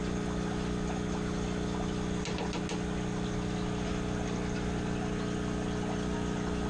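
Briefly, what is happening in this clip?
Steady hum of running aquarium equipment.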